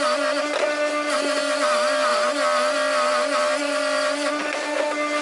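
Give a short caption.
Record Power bench grinder running with a copper ingot pressed against its wheel: a steady motor hum whose pitch dips and wavers as the metal is pushed onto the wheel, with a few sharp knocks.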